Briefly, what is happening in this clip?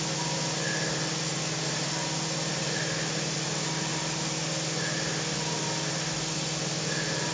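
CNC milling machine running steadily as a small end mill cuts slots in a metal mould block: an even hum and hiss.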